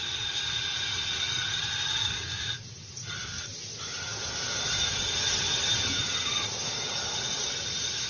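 Small remote-controlled camera buggy driving through long grass: a steady high motor whine over a low rustling rumble. The whine drops out briefly about three seconds in.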